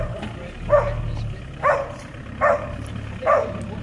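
A dog barking steadily, single sharp barks at about one a second.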